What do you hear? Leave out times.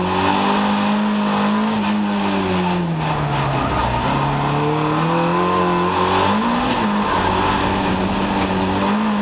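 Folk-race car's engine heard from inside the cockpit, held at high revs and dropping and climbing again several times as the driver lifts off and changes gear through the corners, over a steady rush of tyre and gravel noise.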